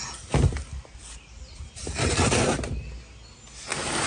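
Handling noises: a single thump about half a second in, then about a second of rustling as a potted petunia is brought up close and moved about.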